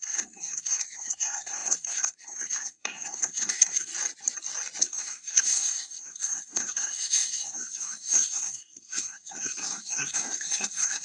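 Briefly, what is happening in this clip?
Pestle grinding and scraping round a mortar (kharal), in quick, irregular strokes through a powder of mercury, sulphur and ammonium chloride being worked into a kajli.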